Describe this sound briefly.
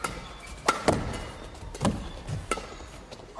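Badminton rackets striking a shuttlecock back and forth in a doubles rally.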